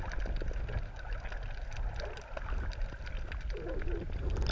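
Muffled underwater sound through an action camera's waterproof housing: a steady low rumble with scattered faint clicks, then a brief splash near the end as the camera nears and breaks the surface.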